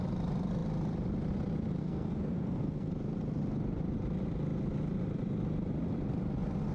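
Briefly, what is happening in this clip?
Racing go-kart engines running hard in a close pack, heard from a camera mounted on a kart, a steady loud engine drone mixed with rushing noise.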